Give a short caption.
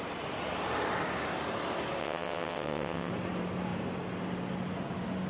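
Road traffic on a city avenue.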